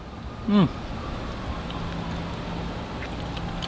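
A man's short appreciative "mmm" as he chews a mouthful of fried snake, then a steady low background hum.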